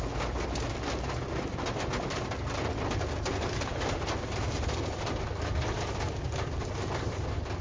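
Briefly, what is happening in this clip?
Inside a car's cabin, driving in heavy rain: steady low engine and road rumble with rain hitting the roof and windshield.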